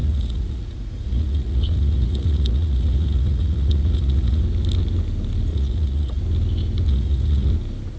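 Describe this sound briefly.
Quad (ATV) engine running under the rider as it is ridden over a rough dirt track, rising and easing off in a low rumble. A few sharp knocks come through.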